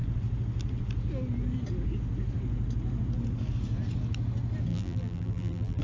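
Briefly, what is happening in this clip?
Cardboard LP sleeves being flipped through by hand in a record crate.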